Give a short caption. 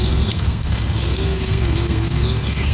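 Outdoor ambience: a few short bird chirps over a rustling hiss from grass close to the microphone, with a faint tone wavering up and down in pitch.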